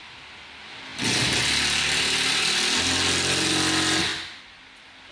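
Cordless impact driver driving a screw into a plywood bulkhead's scarf joint, running for about three seconds. Its note deepens and hardens about halfway through as the screw drives home.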